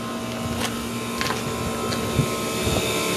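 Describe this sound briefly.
A machine's steady hum with a few constant tones, growing gradually louder, with a few light knocks.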